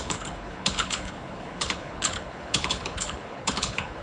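Computer keyboard keys clicking in short, irregular bursts of a few keystrokes with pauses between, as code is typed slowly.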